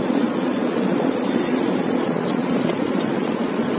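Steady hiss of water simmering in a non-stick pan with onions, peas and carrots, the cooking water for rava upma heating on the stove.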